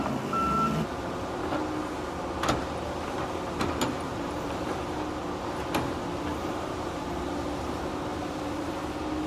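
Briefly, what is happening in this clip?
Tigercat 234B knuckleboom log loader's diesel engine running steadily under hydraulic load as it swings its grapple.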